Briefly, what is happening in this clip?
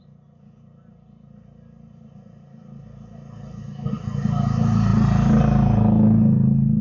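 A motorcycle passes along the street.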